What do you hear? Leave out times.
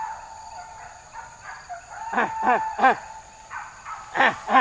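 A pack of hunting dogs barking and baying at a distance while chasing a wild boar through scrub.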